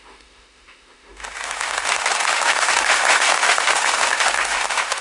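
Applause, a dense patter of many hands clapping, swelling in about one and a half seconds in and fading out just before the end.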